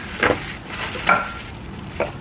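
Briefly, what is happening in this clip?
Pieces of beef short rib being laid into a stainless steel pot, giving irregular clinks and knocks of bone and meat against the metal.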